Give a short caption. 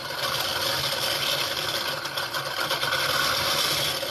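Electric whisk running steadily in a plastic beaker, its wire whisk rattling against the sides as it beats egg white and sugar into meringue.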